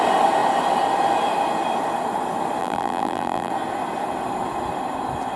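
Wagons of a container freight train rolling over the rails, a steady rumbling rush of wheel noise with faint high squealing tones, slowly fading as the end of the train moves away.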